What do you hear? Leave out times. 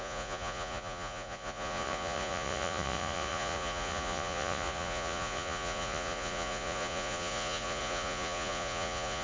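Band sawmill running steadily between cuts, its motor and blade giving a constant mechanical drone with steady high tones.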